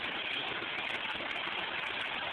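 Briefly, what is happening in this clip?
Eurocopter AS350 helicopter running.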